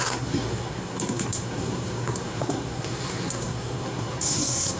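Small, irregular metallic clicks and taps from the parts of a Synchro-Compur leaf shutter being handled with fingers and tweezers during reassembly. A short soft hiss about four and a half seconds in.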